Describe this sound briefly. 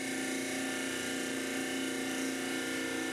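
Disc sander motor running steadily while an MDF board is held against the abrasive disc, sanding a 5-degree bevel into the edge of a wing rib mold.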